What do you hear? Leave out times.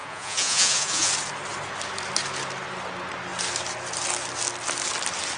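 Dry leaf litter rustling and crackling as a hand clears leaves and works porcini mushrooms out of the forest floor.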